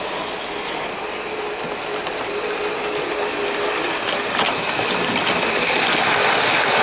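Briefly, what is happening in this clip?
Märklin H0 model electric locomotive's motor whirring steadily with a thin whine and some clicking from the running gear, while the locomotive itself barely moves on the points.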